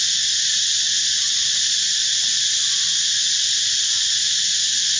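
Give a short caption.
Loud, steady chorus of insects, a dense unbroken drone that does not change.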